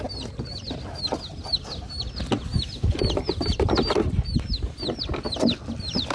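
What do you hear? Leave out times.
Puppies eating out of a plastic bucket.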